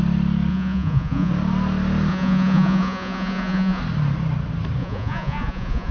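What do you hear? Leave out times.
Honda NC750X parallel-twin motorcycle engine pulling away at low speed.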